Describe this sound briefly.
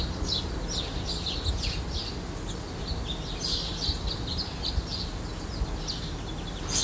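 Small birds chirping in the background in repeated groups of short high twitters, over a low steady hum, with a couple of faint sharp clicks.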